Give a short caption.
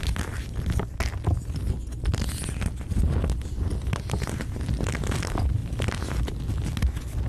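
Blocks of gym chalk being crushed and crumbled close to the microphone: a dense, irregular run of crunching crackles over dull low thumps.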